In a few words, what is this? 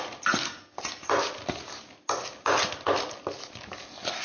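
spoon and bowl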